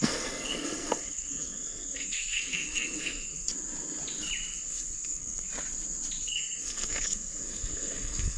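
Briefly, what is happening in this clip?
Steady high-pitched insect drone.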